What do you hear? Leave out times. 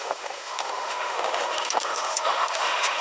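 A stock plastic air-intake box and tube being unclipped and lifted out of an engine bay: scattered clicks, knocks and light rattles of plastic parts.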